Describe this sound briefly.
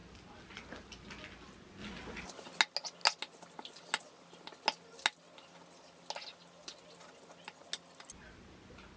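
Metal spoon clinking and scraping against a ceramic bowl while rice is mixed.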